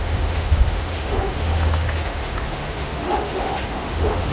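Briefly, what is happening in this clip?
Steady rain pattering on wet ground and puddles, an even hiss with a faint low rumble underneath.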